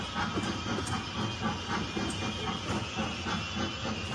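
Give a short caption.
Recorded train sound: a steady steam-like hiss over a quick, rhythmic clatter.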